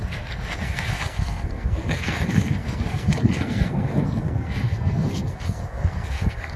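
Low, uneven wind rumble on the microphone, with faint rustling of a large fabric thermal blind as it is lifted and draped over a van windscreen.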